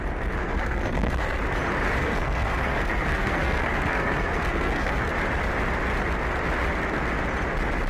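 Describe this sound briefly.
Strong wind buffeting an exposed microphone: a loud, steady, low rumble under a continuous rush.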